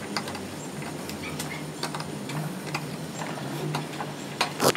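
Narrow wood chisel worked by hand around the rim of a drilled hole in a wooden block, scraping and paring a chamfer as it is turned: faint, irregular small clicks and scrapes, with a louder scrape about four and a half seconds in.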